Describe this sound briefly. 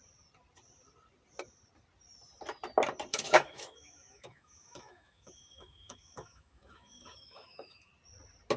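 Knocks and clatter of an amplifier chassis and hand tools being handled on a wooden workbench.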